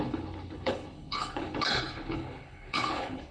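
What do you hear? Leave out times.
A plastic spoon knocking and scraping against speckled enamelware pans while stirring sliced green chiles and garlic. It comes as a long run of sharp clicks and clacks.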